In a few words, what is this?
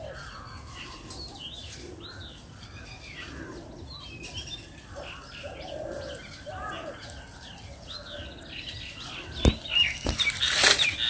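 bird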